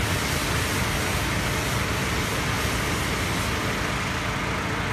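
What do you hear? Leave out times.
Gasoline-engine balloon inflator fan blowing cold air into a hot-air balloon envelope.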